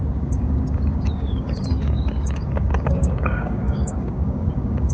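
Outdoor ambience: a steady low rumble with scattered short high chirps and a brief falling whistle from birds.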